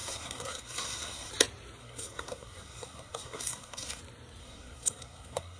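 A book being handled close to the microphone while its pages are turned: soft paper rustles and scattered light clicks, with one sharper tap about one and a half seconds in.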